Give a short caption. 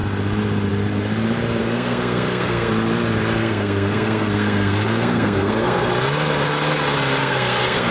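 An off-road 4x4's engine running hard at high revs, its pitch stepping and wavering with the throttle.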